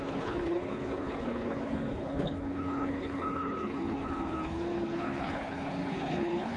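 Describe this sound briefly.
John Deere 331G compact track loader's diesel engine running under load, its pitch rising and falling as it pushes and spreads dirt.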